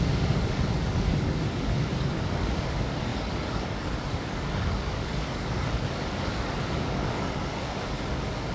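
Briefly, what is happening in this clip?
Hurricane wind rushing steadily through the trees.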